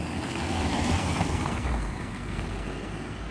Sound effects > Vehicles
car rain 10
engine, vehicle, rain, car